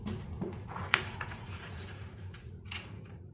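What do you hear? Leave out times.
A sheet of paper rustling and crackling as it is folded and creased flat by hand, with a few sharp crackles.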